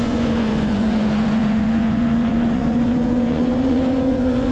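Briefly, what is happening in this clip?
Honda CB650R's inline-four engine through an Akrapovic exhaust, pulling at steady, fairly high revs, over a steady rush of wind.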